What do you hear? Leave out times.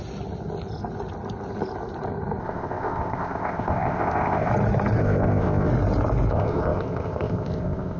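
A pickup truck driving past on a gravel road.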